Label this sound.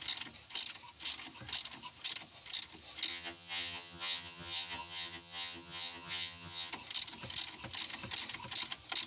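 ratchet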